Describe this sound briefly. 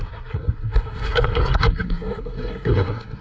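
Close handling noise: water splashing with irregular knocks and scrapes as a caught catfish is lifted out of a shallow stream and set down on a wet rock.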